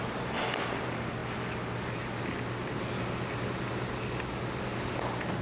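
Large tracked excavator's diesel engine running steadily with a constant low hum, with a short sharp noise about half a second in and another brief one near the end.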